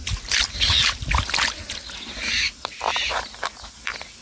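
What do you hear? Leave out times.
Irregular clicks, knocks and sloshing from clams being dug out by hand in mud and shallow water, over a steady low rumble.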